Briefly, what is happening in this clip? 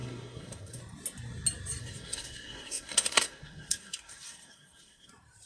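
Small metal hand tools clinking and rattling as they are sorted and picked out from a workbench tool rack.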